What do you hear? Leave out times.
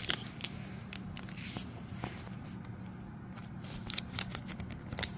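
A foil trading-card booster pack crinkling and being torn open by hand.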